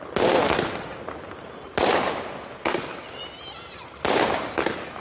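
A 60-shot sky shot (multi-shot aerial fireworks cake) firing: six sharp bangs, each trailing off quickly. They come in quick pairs and singles roughly a second apart.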